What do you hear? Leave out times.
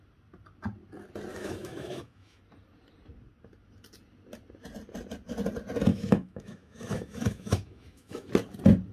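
Packing tape on a sealed cardboard case being cut with a blade and the cardboard flaps pulled open.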